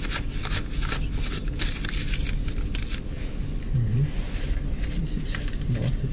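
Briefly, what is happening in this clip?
A 2000 Ford Explorer's 4-litre engine idling steadily, one the buyer says is misfiring. Scratchy rustling and clicks sound close by throughout.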